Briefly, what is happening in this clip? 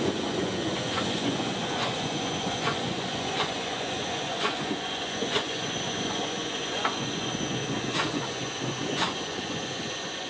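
A convoy of steam locomotives running light rolls past on the track, with wheels clicking irregularly over rail joints and a thin, high squeal of wheels on the rails.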